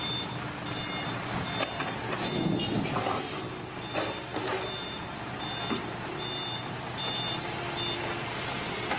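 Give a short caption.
Reversing alarm on a Hino six-wheel dump truck beeping at an even pace over the truck's running diesel engine.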